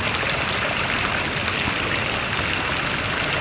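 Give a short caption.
Shallow river flowing steadily over stones, an even rushing wash of water, with a thin, steady high-pitched whine running over it.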